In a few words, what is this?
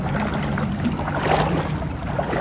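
water splashing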